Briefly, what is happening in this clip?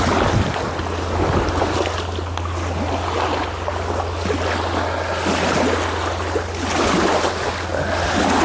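Wind on the microphone and water lapping at the riverbank: a steady rushing noise that swells in gusts several times.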